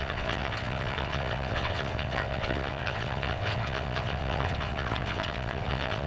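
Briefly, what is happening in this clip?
John Deere 6930 tractor's six-cylinder diesel engine running steadily under load as it pulls a 4 m Unia Mars cultivator. The cultivator's tines and crumbler rollers rattle and scrape through the soil close by.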